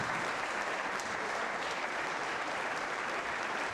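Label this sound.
audience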